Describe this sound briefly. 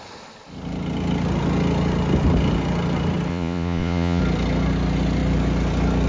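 All-terrain vehicle engine running under load as it drives over a rough, muddy track.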